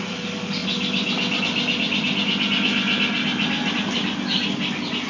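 A rapid pulsing trill from a small animal, starting about a second in and fading out after about four and a half seconds, over a steady low hum.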